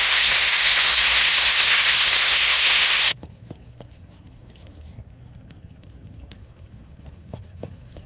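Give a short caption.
Beef tenderloin steak searing in a cast iron skillet over a wood fire.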